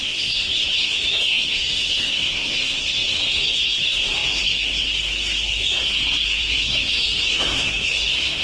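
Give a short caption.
A large brood of fifteen-day-old native (nati) chicks peeping all together, a dense, steady high-pitched chorus with many overlapping calls. The flock is lively and active.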